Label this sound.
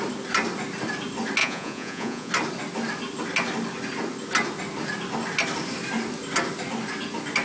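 grandfather clock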